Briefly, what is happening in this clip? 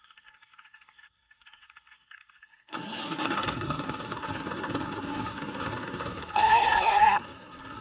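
A tractor engine runs loudly in two stretches, and each stretch ends in a short, loud, honk-like tone. Between them is a quieter gap with birds chirping. A faint rapid ticking comes before the first stretch.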